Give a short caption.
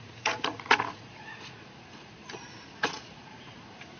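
White tube frame of a portable tennis backboard being taken apart by hand: sharp clacks and knocks of hollow tubes pulled apart and set down, a few at a time, spread through.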